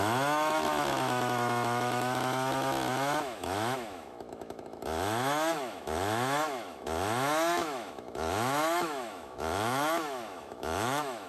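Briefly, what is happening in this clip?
Large two-stroke chainsaw with a long bar boring into a squared timber beam.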